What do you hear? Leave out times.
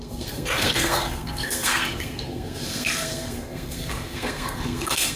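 Wet squelching in irregular short bursts, from the lotion-slick silicone sleeve and sponge of a taken-apart TENGA cup being squeezed and handled.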